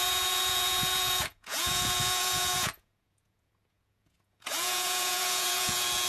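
Handheld power drill run in three bursts, its bit cutting down a raised plastic ring around a screw hole in a plastic RC battery tray so the screw head will sit flush. Each run spins up quickly to a steady whine; two short runs with a brief break, then a pause of about two seconds, then a longer run.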